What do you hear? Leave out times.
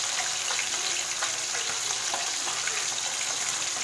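Two whole tilapia frying in hot oil in a wok: a steady sizzle dotted with small crackling pops.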